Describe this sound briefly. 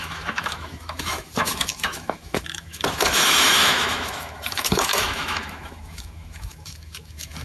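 Metal latch hardware on a wooden gate rattling and clanking as it is worked open by hand.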